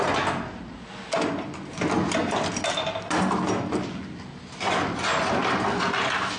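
Steel car body panel being worked and handled: about half a dozen irregular sharp metallic knocks, with rattling and scraping between them and brief ringing after some strikes.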